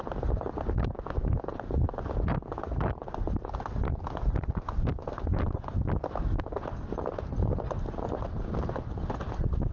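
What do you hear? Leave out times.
Hoofbeats of a grey horse galloping cross-country, heard from the saddle as a steady, rapid beat.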